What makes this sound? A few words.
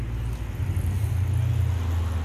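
car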